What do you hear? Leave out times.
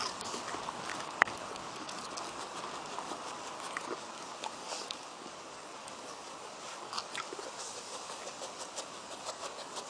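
Small dogs moving about on a board and dirt floor: scattered light clicks and scuffs of paws and claws, with sniffing and chewing of a treat.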